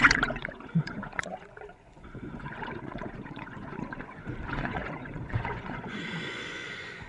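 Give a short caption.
Scuba diver breathing through a regulator underwater.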